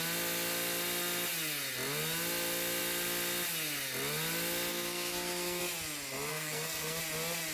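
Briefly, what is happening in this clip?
Echo 24 cc two-stroke brush cutter engine running at idle.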